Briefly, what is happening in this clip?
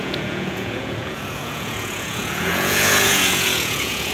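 A motor vehicle passing on the street.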